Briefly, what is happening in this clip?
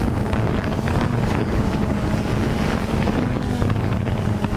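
DJI Phantom 2 quadcopter's motors and propellers buzzing, heard from its own onboard camera, the pitch wavering up and down as the motors keep adjusting their speed in flight. Wind rushes over the microphone underneath.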